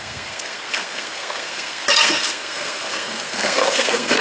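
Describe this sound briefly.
A long steel ladle clanks and scrapes against a large metal biryani pot in several bursts, with a metallic ring: the dum is being opened and the cooked rice and whole chicken are turned over with the ladle.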